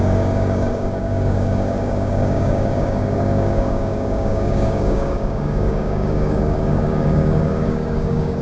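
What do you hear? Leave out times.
Yamaha MT-15's 155 cc single-cylinder engine running at road speed, its pitch sliding down and climbing again a few times with throttle and gear changes, over a steady rush of wind and road noise.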